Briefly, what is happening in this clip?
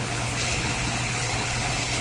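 Steady hiss of water running from a garden hose over a wet dog's coat and splashing on the concrete floor, with a low steady hum underneath.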